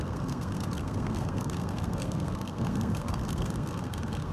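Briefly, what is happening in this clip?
Tropical-storm surf and wind: a loud, constant rumbling roar of breaking waves, heaviest in the low end.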